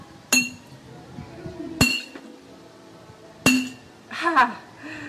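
Rubber mallet striking the top of a water-filled glass bottle three times, about a second and a half apart; each blow is a sharp clink with a brief glassy ring, and the bottle holds.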